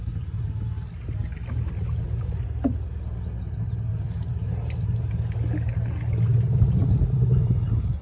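Wind rumbling on the microphone from a canoe on a river, a steady low buffeting that swells about six seconds in and eases near the end.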